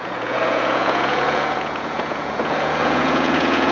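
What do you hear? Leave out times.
BMW K1200R Sport's inline-four engine on the move, revving up and easing off several times.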